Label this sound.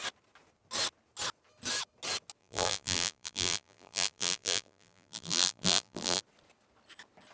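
bathtub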